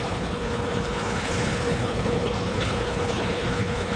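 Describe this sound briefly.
Airbus A320 full flight simulator running.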